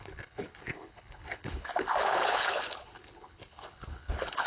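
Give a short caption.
A hooked bass splashing at the surface beside the boat.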